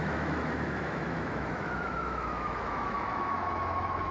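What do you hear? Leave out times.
Chiltern Railways diesel multiple unit running slowly past along the platform: a steady diesel engine drone with rail rumble.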